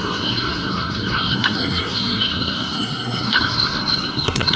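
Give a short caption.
Small songbirds chirping and singing in a continuous chorus of rapid high trills, over a low steady background rumble.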